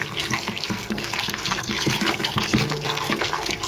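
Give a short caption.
A whisk stirring warm milk with dry yeast in an enamel bowl: the liquid swishes and sloshes with quick irregular strokes.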